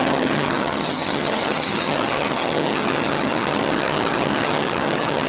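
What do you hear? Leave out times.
Shinkansen train (an E3 series set coupled to an E2 series set) passing at high speed: a loud, even rush of air and wheel noise.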